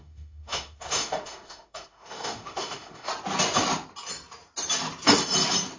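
Metal tools or parts clattering and clinking as they are handled and rummaged through on a workbench, in irregular bursts that stop shortly before the end.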